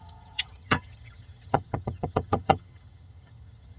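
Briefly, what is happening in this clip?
Dishes knocking together while a plate is rinsed over a washing-up bowl: a few separate clinks.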